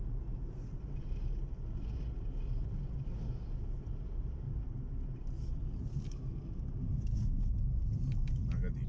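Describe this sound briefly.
Steady low rumble of a car driving, heard from inside its cabin.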